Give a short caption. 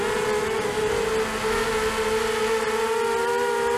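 Small quadcopter's brushless motors and propellers whining loudly as heard from its onboard camera.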